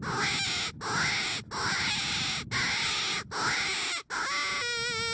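Homemade predator call, a rubber dog-toy squeaker, blown by mouth in a run of short raspy squealing cries with brief breaks between them. The last cry draws out into a clearer wavering tone that drops at the end. The call is meant to bring in coyotes.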